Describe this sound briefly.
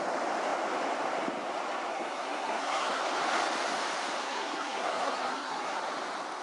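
Ocean surf breaking on the beach, mixed with wind.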